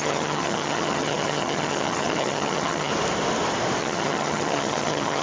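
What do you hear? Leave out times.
Shallow river rushing over rocks in small rapids: a steady, dense rush of water.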